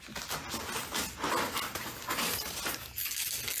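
Newspaper spread on the floor rustling and crinkling in irregular scuffs as a Labrador puppy moves about on it.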